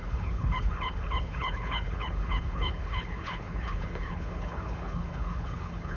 São Miguel-Azores-Portugal, Lagoa do Fogo, Seaguls